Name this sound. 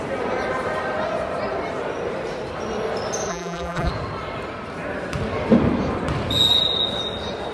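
basketball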